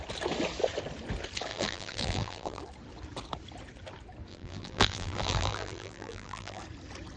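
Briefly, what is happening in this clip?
Hooked coho salmon splashing and thrashing at the surface of shallow water as it is played in to the bank.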